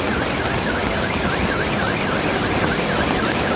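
Floodwater rushing through a street with a steady roar, and a car alarm warbling over it, about four falling-and-rising chirps a second.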